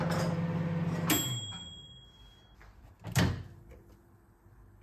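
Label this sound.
kitchen appliance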